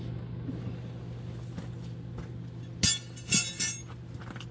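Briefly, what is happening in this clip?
Metal tools and parts clinking and rattling in irregular bursts as someone works by hand in a utility vehicle's engine bay, over a steady low hum.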